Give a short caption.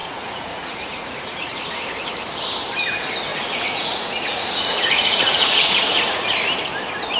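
Several birds singing at once, in overlapping bouts of quick chirps and trills, over a soft steady hiss.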